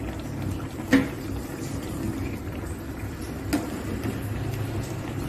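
Broth simmering in a metal pot with a steady low rumble, stirred with a metal ladle that clinks against the pot twice: sharply about half a second in, and more lightly near three and a half seconds in.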